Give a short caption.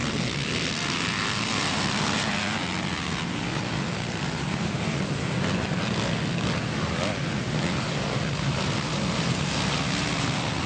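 Several motocross bikes racing, their engines running hard together in one continuous, overlapping drone.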